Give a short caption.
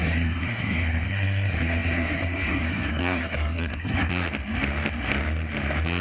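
Formula Offroad competition car's engine running hard, heard close from a camera mounted on the car's body.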